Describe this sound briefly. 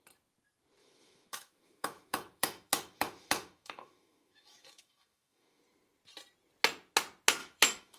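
Hand hammer striking hot steel over a hardy tool on an anvil, rolling a hinge eye around a pin.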